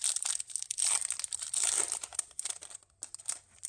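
Plastic wrapper of an Upper Deck MVP hockey card pack crinkling as it is torn open and handled: a dense crackling, loudest in the middle, thinning to a few separate crinkles near the end.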